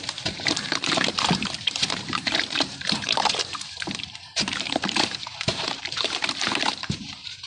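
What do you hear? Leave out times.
A soaked cylinder of red dirt squeezed and broken up by hands in a basin of muddy water.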